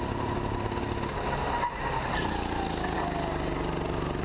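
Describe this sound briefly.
Go-kart engine heard from on board, its pitch rising on the straights and dropping into each corner as the throttle comes on and off, over and over.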